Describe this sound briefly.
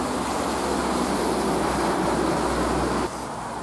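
Steady outdoor wind noise over water.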